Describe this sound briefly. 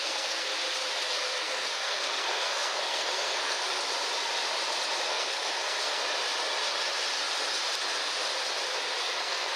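Long freight train of open box wagons rolling past at speed: a loud, steady rush of steel wheels on rail.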